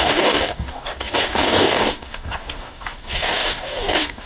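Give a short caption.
Glass noodles from a bowl of soup being slurped in several short sucking draws, with wet chewing between them.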